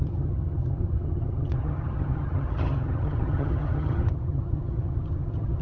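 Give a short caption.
Road and driving noise heard inside a Ford Transit van's cab lined with Kilmat sound deadening, insulation and a fitted floor: a steady low rumble.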